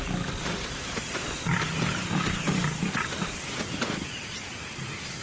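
Lions growling low and quietly, a few short growls between about one and a half and three seconds in.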